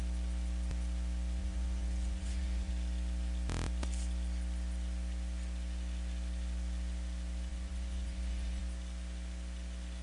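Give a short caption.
Steady electrical mains hum with a ladder of overtones, picked up by the recording.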